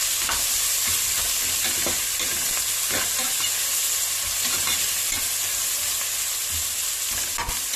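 Sliced onions and whole spices sizzling in hot oil and ghee in a pressure cooker as they fry toward browning, with a ladle stirring and scraping through them. Now and then the ladle knocks sharply on the pot, loudest about seven and a half seconds in and twice more a second or so later.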